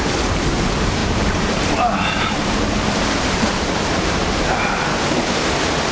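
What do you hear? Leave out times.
Ocean surf breaking and washing into a sea cave: a steady, loud rush of water with a deep rumble.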